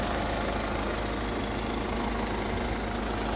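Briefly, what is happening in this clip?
A 2014 Hyundai Tucson's CRDi 16-valve common-rail diesel engine idling steadily, heard with the hood open.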